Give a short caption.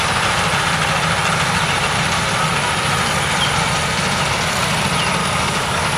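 Combine harvester engine running with a steady drone as the machine works the paddy field.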